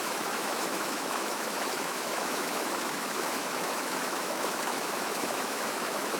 Bealtaine workshops with older people exploring the soundscape and landscape of the River Tolka as it flows through Griffith Park in Drumcondra, Dublin. Recordings were made through a series of walks along the river. The group reflected on these sounds through drawing and painting workshops in Drumcondra library beside the park